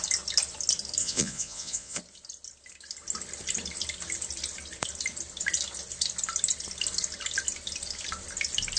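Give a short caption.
Rinse water from a heating-circuit desludging flush running out of a hose into a sink, splashing and dripping steadily.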